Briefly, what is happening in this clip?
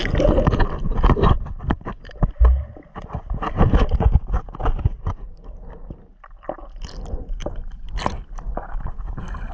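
Water sloshing and gurgling around a camera held underwater in a lake, with many irregular clicks and knocks.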